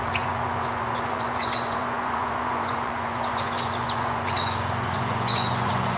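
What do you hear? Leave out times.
Virginia rail family calling to one another from the marsh.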